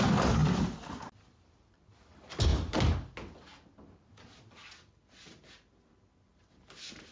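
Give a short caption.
Thuds and clattering knocks from a bulky mascot costume hitting a high-jump bar and floor mats.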